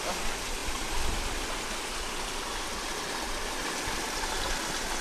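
Shallow rocky creek running over stones: a steady rush of water, with a fluctuating low rumble underneath.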